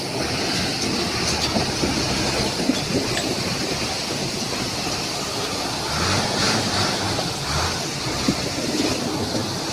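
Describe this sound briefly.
Muddy floodwater rushing fast across a road in a steady wash of noise.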